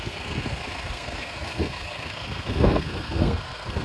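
Wind buffeting a phone microphone in irregular low gusts, the strongest about three seconds in.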